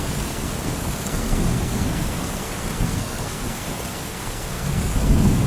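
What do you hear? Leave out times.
Heavy rain falling steadily through a thunderstorm, with repeated rolls of thunder.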